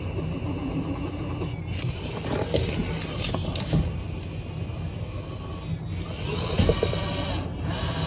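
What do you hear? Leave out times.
Plastic bag crinkling and rustling in repeated short bursts, with a few light clicks, as something stirs inside it.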